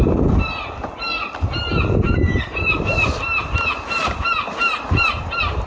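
A flock of geese honking, many short calls overlapping about three times a second. Low rumbles of wind on the microphone come in gusts, loudest near the start and around two seconds in.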